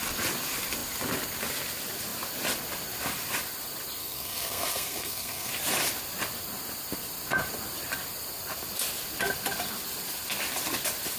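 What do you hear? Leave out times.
A few scattered sharp knocks.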